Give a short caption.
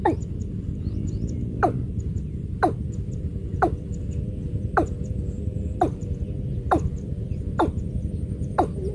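Watercock calling.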